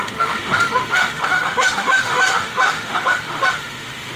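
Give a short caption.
A flock of Canada geese honking.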